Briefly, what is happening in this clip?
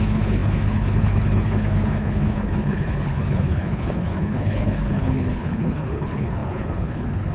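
Scania DC9 9.3-litre five-cylinder diesel of a city bus, heard from inside the cabin.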